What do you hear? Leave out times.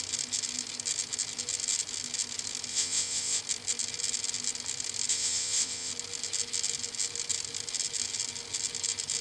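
Webcam microphone hiss with dense, fine crackling and a steady low hum.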